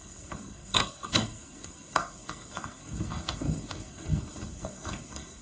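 Small screwdriver turning screws into a laptop's plastic underside: scattered sharp clicks with soft scraping and grating between them.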